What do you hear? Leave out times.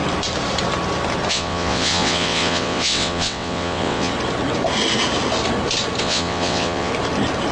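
Dogs licking and eating the last food from their bowls: irregular wet licks and small clicks of tongue and teeth against the ceramic and plastic bowls, with the bowls now and then knocking on the floor.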